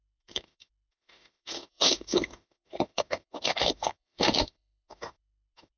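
Cellophane trading-card pack wrapper crinkling and tearing as it is pulled open by hand: a run of short crackles between about two and five seconds in, the loudest near the start and the end of the run.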